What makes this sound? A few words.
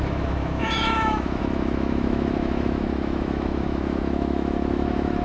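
motorcycle engine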